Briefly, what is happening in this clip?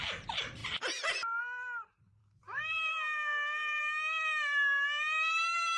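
A cat yowling at another cat: a short call.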